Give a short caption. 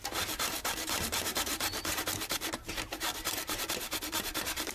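Handsaw cutting through black plastic waste pipe with quick back-and-forth rasping strokes.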